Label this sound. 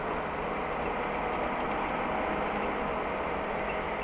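truck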